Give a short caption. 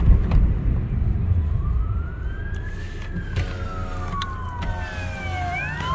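Several police car sirens wailing at once, each rising and falling in slow sweeps out of step with the others.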